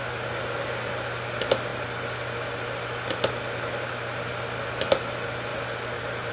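Computer mouse button clicked four times, evenly about every second and a half to two seconds; each click is a quick double tick of press and release. Faint steady hum of room tone underneath.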